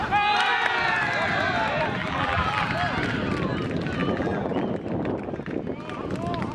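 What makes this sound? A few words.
men shouting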